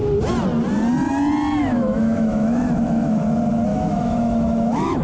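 The four brushless motors of an FPV freestyle quadcopter, Brotherhobby T1 2205s spinning Ethix P3 propellers, whining under changing throttle. The pitch rises about half a second in and holds fairly steady, then climbs and drops quickly twice near the end as the pilot punches and cuts the throttle.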